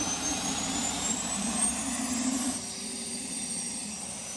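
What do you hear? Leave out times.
Small Solar gas turbine engine of the International Harvester HT-340 turbine tractor, running with a jet whine.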